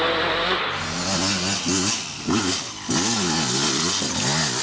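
KTM 200 EXC two-stroke single-cylinder dirt bike engine, held at steady revs at first and then revved up and down repeatedly as the throttle is opened and closed.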